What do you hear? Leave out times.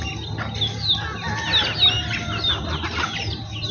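A flock of chickens and chicks feeding: many chicks peeping in short, high, falling chirps, with hens clucking now and then.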